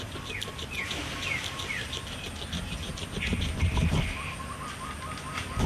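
Guinea pig chewing para grass stems with quick crisp crunches. Birds chirp in the background with short falling calls. Two dull low thumps, about four seconds in and near the end, are the loudest sounds.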